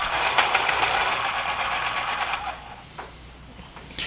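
Felt-tip pen scratching on paper while writing, a run of quick strokes lasting nearly three seconds, then one short stroke.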